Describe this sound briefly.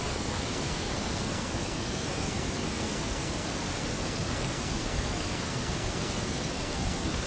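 A steady, even hiss that does not change, with no other sound standing out.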